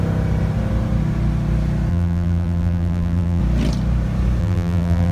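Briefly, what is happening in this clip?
1969 Chevrolet Camaro's engine running under way down the highway, heard from inside the car.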